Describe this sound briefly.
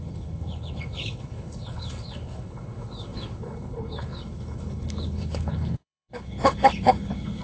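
Chickens clucking and cackling around a coop.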